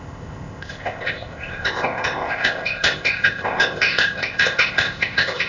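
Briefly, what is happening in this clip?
A metal spoon against a glass cup.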